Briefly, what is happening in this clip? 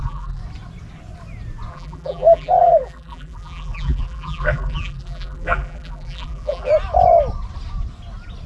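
Spotted dove cooing.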